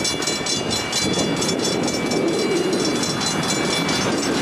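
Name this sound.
train horn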